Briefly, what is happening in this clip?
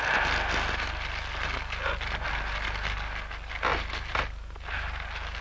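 Dry reeds and sticks rustling and snapping as a small fire is kindled.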